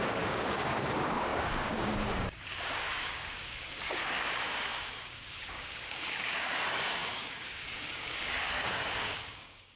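Small waves washing onto a pebble shore, swelling and falling back every two to three seconds. The sound changes abruptly about two seconds in and fades out at the end.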